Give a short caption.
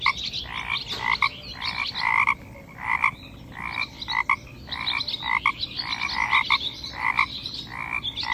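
Frog croaking.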